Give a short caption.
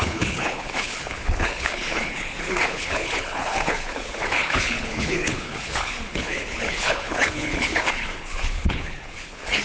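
A group karate training session in a large hall: many short thuds and knocks from bare feet striking and sliding on the mats, under a steady spread of indistinct voices and shouts.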